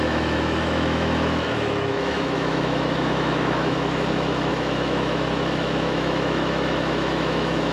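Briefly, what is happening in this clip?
Motorbike engine running steadily while riding. Its note changes a few times.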